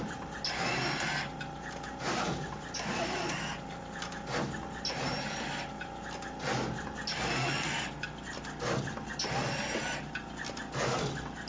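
DDM Novastar LS60V pick-and-place machine running, its head motors whirring and clicking in a repeating cycle about once a second as the head shuttles between the tape feeders and the board.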